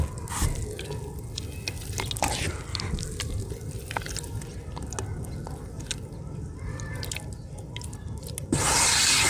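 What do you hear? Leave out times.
Hands squeezing and stirring crumbled yellow dirt in a bucket of muddy water: wet squishing and dripping.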